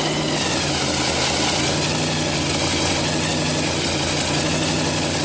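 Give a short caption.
Supercharged V8 of a 1984 Camaro pro street drag car, topped with a blower and fuel-injection hat, running at a steady idle.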